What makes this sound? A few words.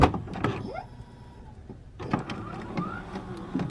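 clicks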